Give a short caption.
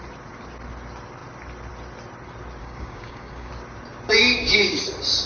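Candy packaging being opened and handled.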